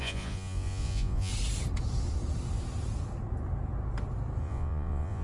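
Car idling in a queue: a steady low rumble, with an even outside hiss and a brief louder rush of it about one and a half seconds in. The hiss drops away suddenly about halfway through, leaving only the rumble.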